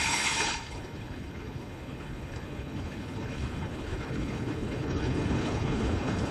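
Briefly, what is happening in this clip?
A vintage Sydney red electric train gives two short horn blasts and pulls away from the platform. Its low running rumble and the sound of its wheels and carriages build steadily as the cars pass close by.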